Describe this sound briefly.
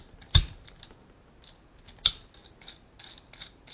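Lego plastic parts clicking and snapping together as a train wheel bogie is assembled by hand: wheels pressed onto axles and plates pressed onto studs. Irregular sharp clicks.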